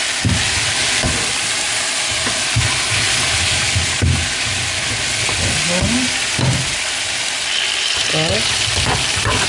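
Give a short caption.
Okra, onion and green pepper sizzling in hot oil in a frying pan, stirred with a metal spatula. A few sharp knocks of the spatula against the pan stand out over the steady sizzle.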